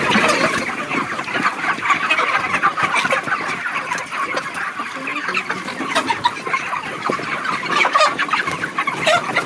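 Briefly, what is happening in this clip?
A large flock of white broiler chickens clucking and chattering continuously, many calls overlapping, with a few brief knocks.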